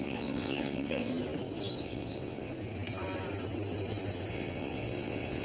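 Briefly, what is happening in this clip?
Small birds chirping in short, scattered calls over a faint, steady outdoor hum.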